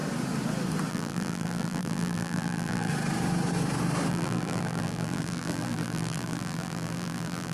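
Low rumble of road traffic that swells about halfway through and then slowly fades, with a few faint clicks.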